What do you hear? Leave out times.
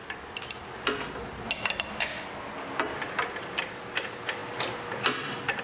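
Hand socket ratchet clicking in repeated short strokes as a freshly loosened bolt is run out.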